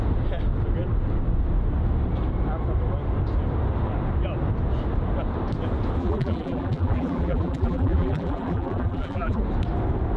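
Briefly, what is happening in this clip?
Steady low rumble of wind on an outdoor microphone, with occasional sharp knocks of a football being kicked and faint distant calls from the players.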